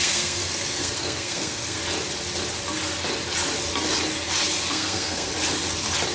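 A wooden spatula stirring and scraping through cauliflower masala in a kadai, over a steady sizzle of the frying food.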